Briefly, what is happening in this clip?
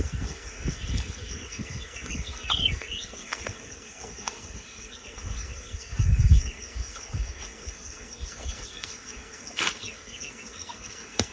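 Savanna ambience: a steady high insect drone with scattered short bird chirps.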